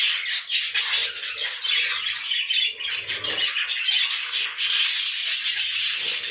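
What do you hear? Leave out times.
A flock of budgerigars chattering and squawking without a break, with wing flaps as birds fly between perches.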